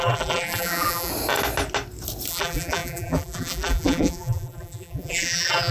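A trading card and rigid plastic top loaders being handled: scattered light plastic clicks and taps, with a sliding scrape about half a second in and another about five seconds in as the card slides against the plastic.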